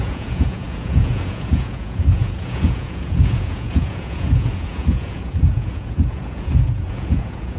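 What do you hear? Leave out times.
Heavy rain drumming on a car's roof and windshield, heard from inside the car.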